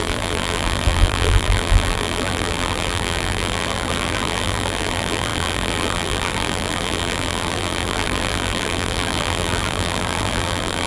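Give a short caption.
A steady rushing hiss of background noise.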